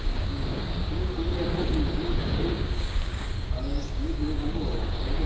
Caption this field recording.
Sound of the waves, In the beach